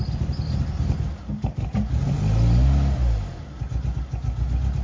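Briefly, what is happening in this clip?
Volkswagen car engine idling loud and choppy through the exhaust.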